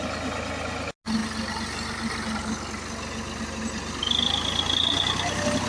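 Ford 4000 tractor engine running steadily and faintly at a distance while it pulls an implement through a flooded field. There is a brief dropout about a second in, and a high thin tone about four seconds in.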